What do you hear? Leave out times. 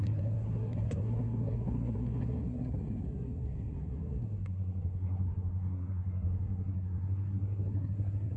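A vehicle engine running steadily, with road and wind noise, heard from the seat of a boat towed on a trailer.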